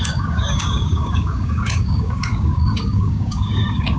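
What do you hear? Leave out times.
Walking footsteps on a running track: light, irregular clicks over a steady low rumble.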